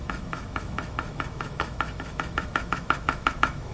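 Pastel pencil making short, quick strokes on drawing paper: a regular run of light ticks, about five a second, growing louder and stopping shortly before the end.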